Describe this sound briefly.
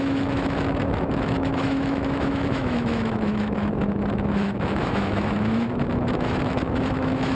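ParkZone Corsair RC plane's electric motor and propeller running with a steady hum, heard from on board over a heavy rush of wind on the microphone.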